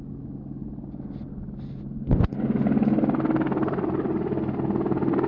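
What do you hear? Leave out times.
RAF Westland Sea King search-and-rescue helicopter approaching, its rotor and turbine noise growing from a faint low rumble to a loud, steady drone as it flies in low.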